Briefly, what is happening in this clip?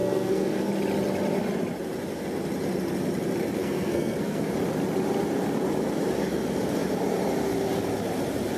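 Engines of several commercial fishing boats running hard close together: a steady low drone, with engine tones that shift in pitch as the boats speed up and turn.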